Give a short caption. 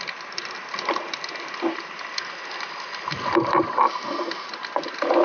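Underwater sound picked up on a scuba diver's camera: a steady faint hum under many scattered sharp clicks and crackles.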